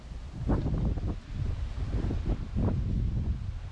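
Wind buffeting the microphone: a gusty low rumble that rises and falls in strength.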